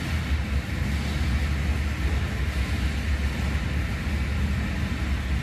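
Steady low rumble under a hiss, even throughout.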